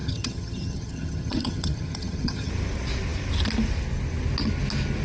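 Irregular light clicks and knocks as engine pistons on their connecting rods are picked up, shifted and set down against each other and the work surface.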